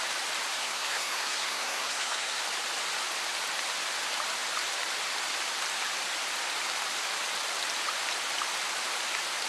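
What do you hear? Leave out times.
Rain falling steadily: a dense, even hiss with no change in strength and no separate louder events.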